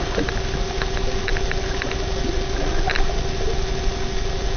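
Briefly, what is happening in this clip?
Underwater sound recorded through a sports camera's waterproof housing.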